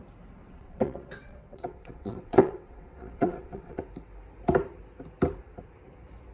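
A scattered series of sharp clicks and knocks from hands working at the capped top of a glass sake bottle to open it.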